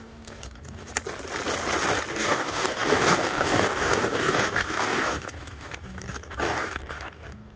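Plastic and nylon crinkling as a food bag is stuffed with food, trash and toiletries, building up to the loudest in the middle and dying down. There is a single sharp click near the end.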